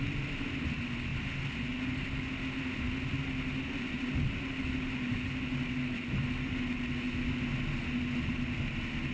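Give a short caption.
Motion Powerboats 43GT catamaran's engines running steadily under way, a loud droning note that wavers slightly in pitch, over a constant rush of wind and water past the hull.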